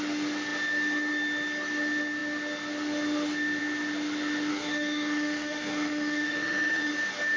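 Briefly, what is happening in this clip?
CNC router's automatic-tool-change spindle running at speed with a steady whine, its bit cutting a wavy relief pattern into a board.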